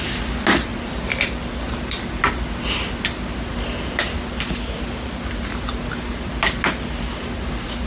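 Soft tabletop handling sounds: a paper plate set down on a table with a tap about a second in, then scattered light clicks and taps as a felt-tip marker is capped and put down.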